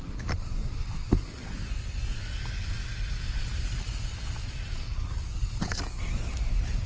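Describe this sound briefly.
Axial Capra RC rock crawler driving over gravel and through dry brush: rustling and crunching with about a dozen short, sharp snaps and clicks, over a steady low rumble.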